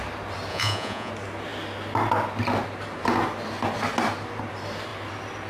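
Plastic bowl and lid of a small electric food chopper being fitted back onto its base: a single clink, then a quick series of sharp plastic clicks and knocks over about two seconds as the parts are seated and locked.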